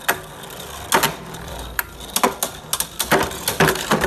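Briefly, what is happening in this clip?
Beyblade Burst tops, Nightmare Longinus among them, spinning in a plastic stadium and clashing in a run of sharp, irregular clacks against each other and the stadium wall.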